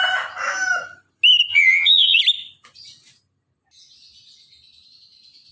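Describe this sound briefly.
Chestnut-capped thrush (anis kembang) singing.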